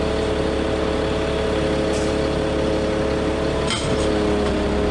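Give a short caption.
Caterpillar C7 inline-six diesel of a bucket truck running at a steady speed, powering the hydraulics while the aerial boom is worked.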